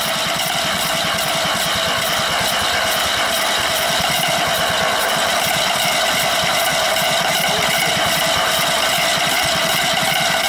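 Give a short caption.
Classic Lada inline-four engine turned over on its starter motor without firing.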